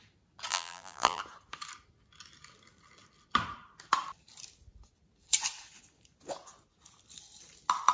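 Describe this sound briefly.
Small plastic containers being tapped and shaken as sprinkles and glitter are poured out onto slime in a glass dish, giving irregular clicks, rattles and rustles in short bursts.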